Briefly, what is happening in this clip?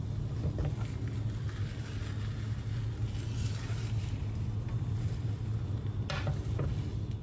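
Egg cooking with a faint sizzle in a rectangular nonstick egg roll pan, over a steady low hum.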